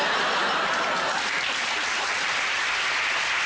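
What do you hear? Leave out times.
Studio audience applauding.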